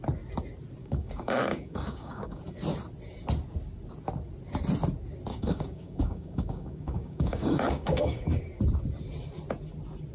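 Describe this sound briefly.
Hockey stick blade striking a ball on a carpeted floor: a string of irregular thuds and knocks.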